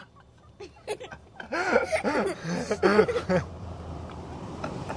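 People laughing in a short run of rising-and-falling bursts about one and a half seconds in, after a quiet start with a few faint clicks. A low steady hum comes in as the laughter ends.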